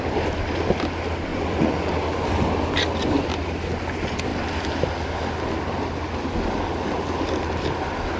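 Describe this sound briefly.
Sea water lapping and splashing against a kayak's hull right at the microphone, with wind noise and a steady low hum beneath.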